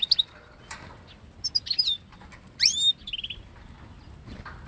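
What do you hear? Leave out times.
European goldfinch × canary hybrid (a goldfinch mule) singing: a run of short twittering phrases and sweeping chirps.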